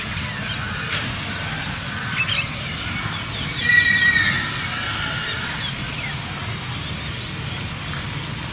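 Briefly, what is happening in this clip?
Outdoor rural ambience: scattered short bird calls over a steady low rumble.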